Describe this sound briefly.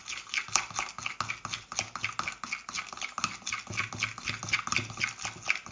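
Plastic spoon stirring a thick white glue-and-toothpaste mixture in a glass bowl: fast, continuous scraping strokes against the glass.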